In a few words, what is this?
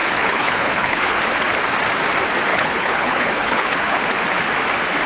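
applause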